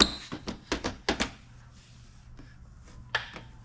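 A quick run of sharp clicks and knocks in the first second and a half, then a few fainter ones: handling noise from working protection film and tools on a car fender.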